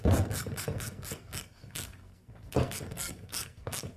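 Small ratcheting hand driver clicking in quick runs as it tightens the screws holding the shoe into a reciprocating saw's housing. There is a heavier knock at the start and a short pause partway through.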